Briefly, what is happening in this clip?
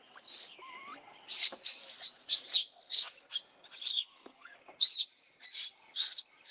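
Baby long-tailed macaque screaming in distress while its mother grips it.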